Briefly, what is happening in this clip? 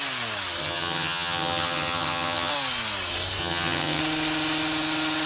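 Stihl HS56C two-stroke hedge trimmer trimming a shrub, its engine revving up and dropping back toward idle several times as the throttle is let off and squeezed again.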